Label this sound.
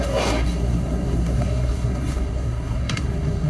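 workshop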